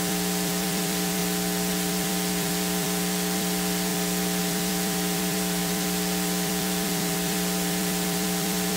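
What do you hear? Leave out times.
Steady electrical mains hum with a faint hiss underneath, unchanging throughout.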